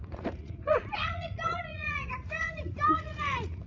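A child's high voice talking, the words unclear.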